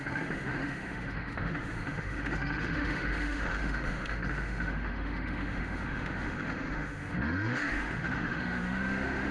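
Vehicle engine running under way with wind noise, revving sharply about seven and a half seconds in, then pulling with a steadily rising pitch as it accelerates.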